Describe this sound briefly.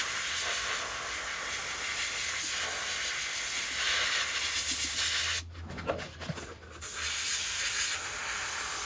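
Cheap Harbor Freight airbrush spraying paint: a steady hiss of air that stops and restarts several times as the trigger is let off and pressed again.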